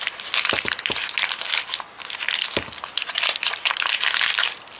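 Oatmeal bag crinkling and crackling as its folded corner is worked and levered under a bottle cap, a dense run of sharp crackles that stops near the end.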